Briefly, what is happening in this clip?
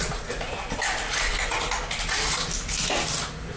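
Foil card-pack wrappers crinkling and being torn open while cards and packaging are handled: an irregular run of sharp crackles and rustles.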